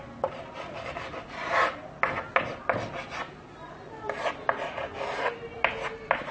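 Chalk scratching on a chalkboard as numbers and words are written, in a series of short, irregular strokes with brief pauses between them.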